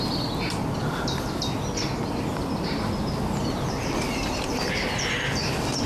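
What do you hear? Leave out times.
Woodland ambience: a steady background rush with small birds chirping now and then and a few sharp clicks.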